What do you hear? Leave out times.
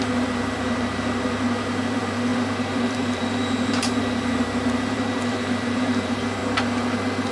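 Steady electric machine hum in a workshop.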